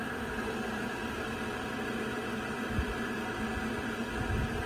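Mastertemp pool heater's combustion blower fan running steadily during start-up, a constant whirring hum with several steady tones. A couple of soft low thumps come in the second half.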